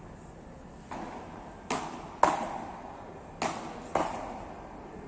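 Beach tennis paddles hitting the ball in a quick rally: about six sharp hits from a second in onward, the loudest about two and a half seconds in, each echoing briefly in a large hall.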